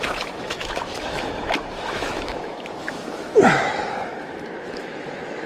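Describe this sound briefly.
Shallow river water splashing and sloshing around a landing net worked by hand at the river's edge.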